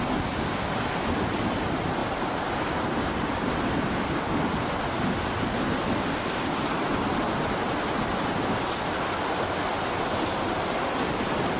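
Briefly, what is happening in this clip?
Storm surf and wind: a steady rush of heavy breaking waves around a small boat.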